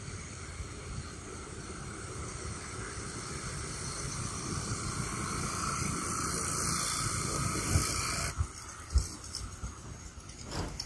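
Outdoor background hiss that slowly grows louder and cuts off abruptly about two-thirds of the way through, with a couple of low thumps around the cut and a short click near the end.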